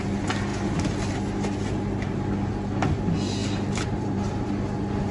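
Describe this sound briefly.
A steady low electric hum with a few faint light ticks and rubbing, as a block of ski wax is pressed against a hot waxing iron and dripped onto a ski base.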